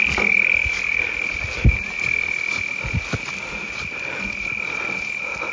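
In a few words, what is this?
frog and insect chorus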